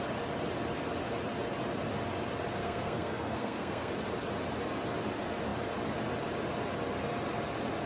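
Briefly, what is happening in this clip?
Industrial plastics-processing machinery running steadily: an even mechanical noise with a faint steady whine.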